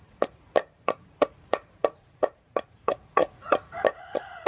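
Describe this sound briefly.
Wooden pestle pounding chilies in a mortar.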